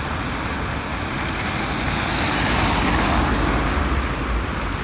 Sound effects > Vehicles
A car passing by from distance near insinnöörinkatu 60 road, Hervanta aera. Recorded in November's afternoon with iphone 15 pro max. Road is wet.
rain, tampere, vehicle